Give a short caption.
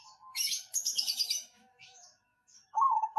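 Zebra dove (perkutut) singing in the 'noklak' style.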